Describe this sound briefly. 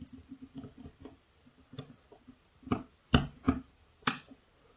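Lock picking in a Gege AP3000 cylinder: faint, irregular small clicks and light scraping as a pick works the pins in the keyway under tension, with a few sharper clicks scattered through.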